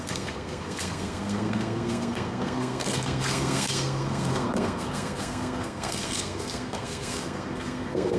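Paper and cardboard rustling and crinkling as a gift box and the paper inside it are handled, with a few sharp clicks and a burst of louder crinkles near the end.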